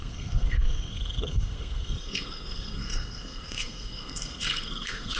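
High-pitched pulsed trills repeat in the background, several at different pitches, over soft low handling bumps. A run of sharp clicks and taps comes in during the last two seconds.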